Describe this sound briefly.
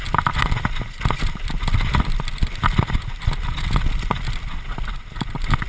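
Mountain bike descending a rough dirt singletrack: wind rushing over the microphone with constant rattling and knocking from the bike over the bumps.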